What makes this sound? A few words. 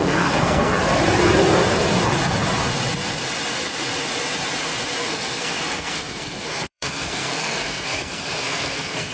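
jet engine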